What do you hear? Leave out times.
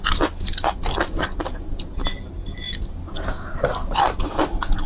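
Close-miked chewing of sea grapes, with many small crisp clicks and wet crunches as the beads burst in the mouth.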